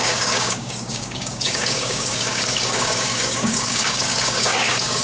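Kitchen tap running in a steady stream while strawberries are rinsed under it; the sound of the flow thins for about a second, a little under a second in.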